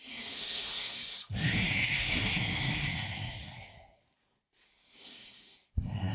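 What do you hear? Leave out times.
A man breathing heavily into a headset microphone.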